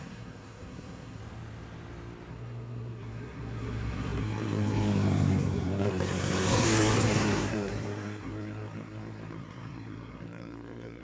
Soundscapes > Urban
VEHBy-Zh6 Road, car, motorcycle, bike pass by, highway, AM 070, in front of a restaurant at the junction between Manacapuru Novo Airão FILI URPRU
Veículos. Passando, atravessando estrada, perspectiva, AM-070 em frente ao entroncamento Novo Airão-Manacapuru. Veículos, carros, motos, motocicletas, caminhões, bicicletas. Gravado na AM-070, Amazonas, Amazônia, Brasil. Gravação parte da Sonoteca Uirapuru. Em stereo, gravado com Zoom H6. // Sonoteca Uirapuru Ao utilizar o arquivo, fazer referência à Sonoteca Uirapuru Autora: Beatriz Filizola Ano: 2025 Apoio: UFF, CNPq. -- Vehicles. Pass by, crossing road, perspective, recorded at the AM 070 highway, in front of a restaurant at the junction between Manacapuru and Novo Airão. Cars, trucks, motorcycles and bikes. Recorded at the road AM-070, Amazonas, Amazônia, Brazil. This recording is part of Sonoteca Uirapuru. Stereo, recorded with the Zoom H6. // Sonoteca Uirapuru When using this file, make sure to reference Sonoteca Uirapuru Author: Beatriz Filizola Year: 2025 This project is supported by UFF and CNPq.
brasil, highway, field-recording, pass-by, ambience, estrada, vehicle, soundscape, amazon, car, amazonia